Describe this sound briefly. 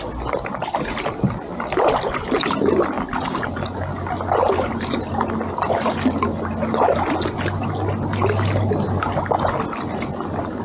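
Double-bladed kayak paddle working calm lake water: each blade dips in and pulls out with a small splash and drips, stroke after stroke in a loose, steady rhythm.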